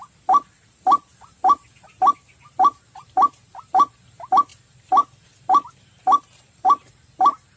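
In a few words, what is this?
waterhen call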